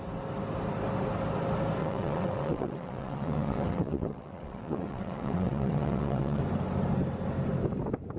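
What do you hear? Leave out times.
Four-wheel-drive vehicle's engine pulling hard up a steep road.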